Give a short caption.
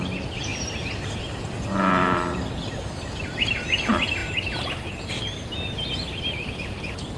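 American bullfrogs calling: five deep croaks.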